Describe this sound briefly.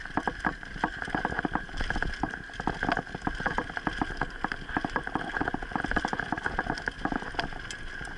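Mountain bike descending a dry dirt singletrack: tyres running over dirt and gravel, and the bike rattling with rapid, irregular clicks and knocks over a low rumble of wind.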